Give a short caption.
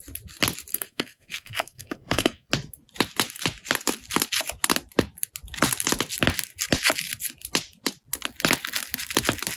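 Wood fire crackling and popping in many sharp, irregular cracks, with spells of hiss from beef and onions searing on a hot stone slab set over the flames.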